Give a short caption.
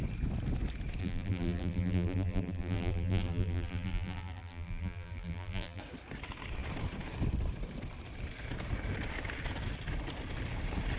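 Wind buffeting the microphone as a mountain bike rides a trail at speed, with knocks and rattles from the bike over bumps.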